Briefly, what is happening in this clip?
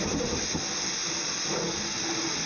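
Steam locomotive #70's cab: a loud, steady hiss of steam.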